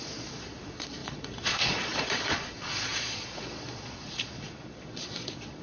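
Spiral-bound sketchbook page being turned by hand: soft paper rustling with a few light clicks and taps, loudest about two seconds in.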